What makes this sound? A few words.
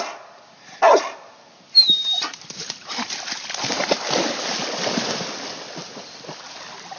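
dog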